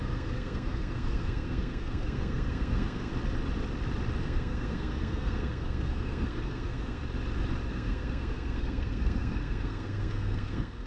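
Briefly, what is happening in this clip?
BMW F750 GS parallel-twin engine running steadily under way on a gravel road.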